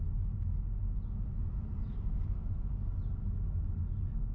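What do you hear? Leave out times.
Steady low rumble of a car's road and engine noise heard from inside the cabin as it drives slowly, with a few faint knocks.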